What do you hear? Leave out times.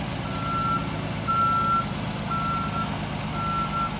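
Peterbilt 330 dump truck's Caterpillar 3126 diesel running while reversing.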